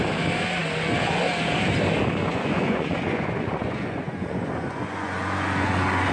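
UAZ off-roader's engine running as it crawls along a rutted, washed-out dirt track. The note is steady at first, eases off slightly partway through, then settles to a lower steady drone from about five seconds in.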